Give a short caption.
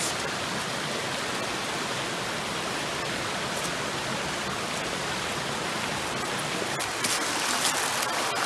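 Mountain stream flowing, a steady rush of water.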